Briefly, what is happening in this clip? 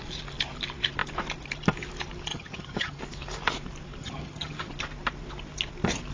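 Two people eating grilled chicken with their hands.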